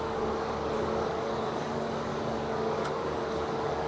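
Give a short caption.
Tigercat 1075B forwarder heard from inside its cab: the diesel engine drones steadily under a hydraulic whine that comes and goes as the crane and grapple are worked.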